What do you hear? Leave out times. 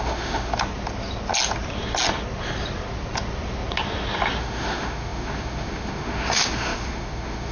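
A few sharp, separate metal clicks and taps of hand tools, a ratchet and a hex key, working the screws of a motorcycle air-filter backing plate, with quiet stretches between them.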